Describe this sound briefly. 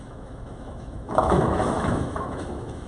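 Bowling balls striking pins, with pins clattering, several times over.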